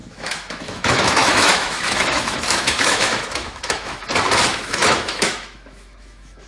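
A light plastic bin scraping and clattering over a hardwood floor as a puppy shoves it with its head: a run of rapid rattling knocks that dies down near the end.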